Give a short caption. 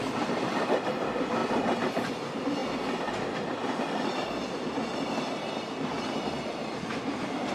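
A long JR Freight container train rolling past a level crossing, its wagons' wheels clattering over the rail joints.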